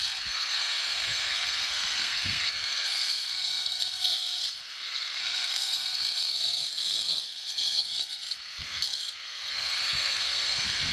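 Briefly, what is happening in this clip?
Handheld corded power tool running under load against concrete, a steady high whine with two short dips.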